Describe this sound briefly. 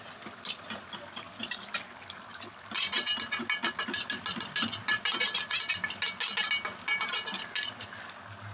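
Metal ladle stirring chicken curry in a metal kadai, clinking and scraping against the pan.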